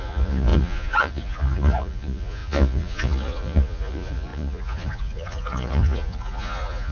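Wind buffeting the microphone and water slapping against a small boat's hull, with scattered knocks and splashes.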